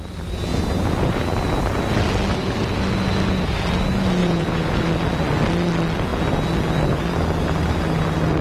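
3DR Solo quadcopter's motors and propellers running steadily in flight, heard from its onboard camera as a steady hum with a faint high whine over a rush of air. The sound fades in from silence at the start.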